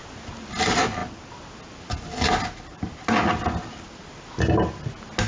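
Chef's knife slicing red bell pepper on a plastic cutting board: about five separate taps of the blade hitting the board, spaced irregularly, cut off abruptly near the end.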